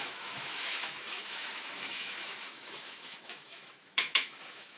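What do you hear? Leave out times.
Wood fire crackling and hissing inside a bread oven, with scattered small ticks.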